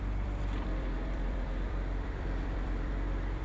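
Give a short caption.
Volvo G710B motor grader's diesel engine running steadily under load as the grader moves along and its blade scrapes through gravel.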